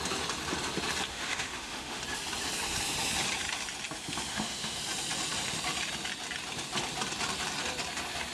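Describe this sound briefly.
Miniature steam traction engine driving past with a loud, steady hiss of steam.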